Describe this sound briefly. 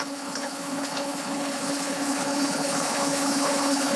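Haas CNC milling machine running a machining cycle on an aluminium block: a steady spindle tone over a constant hiss with scattered small ticks.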